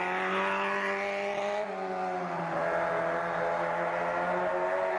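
Honda Monkey minibike with a custom four-cylinder engine conversion running while ridden: a steady, smooth multi-cylinder engine note that dips briefly right at the start, drops in pitch a little over one and a half seconds in, then climbs slightly and holds.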